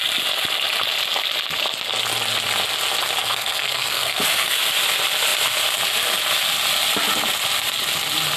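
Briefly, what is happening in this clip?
Chunks of eggplant frying in hot oil in an iron wok.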